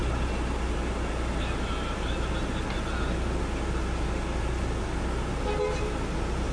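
Steady low rumble of a car's idling engine heard from inside the cabin, with a short toot about five and a half seconds in.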